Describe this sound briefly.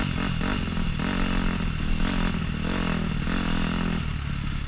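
Dirt bike engine revving up and down as it is ridden, the pitch rising and falling with the throttle and gear changes.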